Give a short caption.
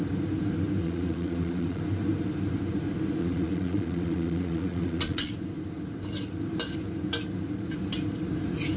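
A metal spatula clinking and scraping against a steel wok now and then as stir-fried crab pieces are scooped out onto a plate, over a steady low rumble.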